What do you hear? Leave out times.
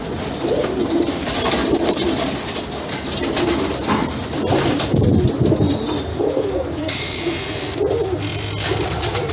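Domestic fancy pigeons cooing over and over in a loft.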